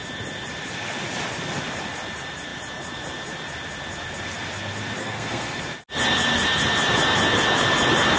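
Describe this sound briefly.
Steady outdoor evening ambience.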